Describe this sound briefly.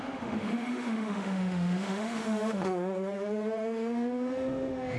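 S2000 rally cars' naturally aspirated 2.0-litre four-cylinder engines at high revs on a stage, one car after another. The pitch climbs and drops again and again as the drivers shift gears and lift.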